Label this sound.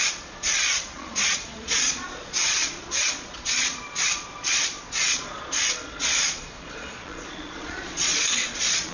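spray can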